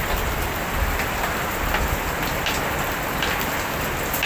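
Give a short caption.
Steady rain falling on the garden and porch.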